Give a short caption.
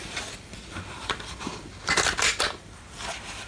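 Ultra Kyuban Colt toy suction-cup dart pistol being fired.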